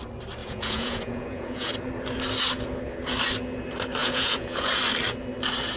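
Aluminium foil crinkling and rustling in irregular bursts as a foil-wrapped pork butt is handled to test it for tenderness.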